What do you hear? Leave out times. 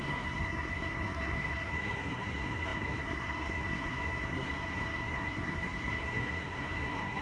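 UH-60 Black Hawk helicopter in flight, heard from inside the cabin: steady engine and rotor noise with a constant high whine.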